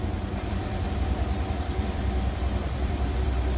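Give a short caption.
Front-loading washing machine running on its final rinse and spin programme: a steady low hum with a motor whine that slowly rises in pitch.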